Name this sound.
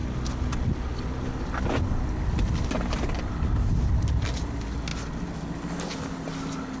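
boat engine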